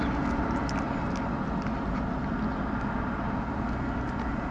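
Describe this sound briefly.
Low rumble of a car on the street, slowly fading, with scattered small crisp crunches of a cat chewing dry kibble close by.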